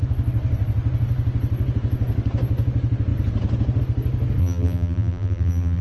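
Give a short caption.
Off-road vehicle engine running continuously with a steady low drone.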